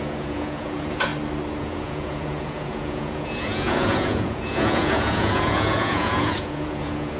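A cordless drill runs in two bursts, about a second and then about two seconds, its bit against the steel trunk lid, with the whine rising in the second burst. A short knock comes about a second in.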